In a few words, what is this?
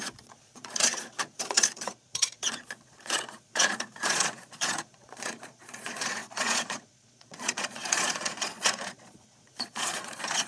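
toy garbage truck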